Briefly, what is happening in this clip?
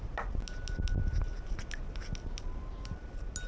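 Light scratching and many small clicks of objects being handled.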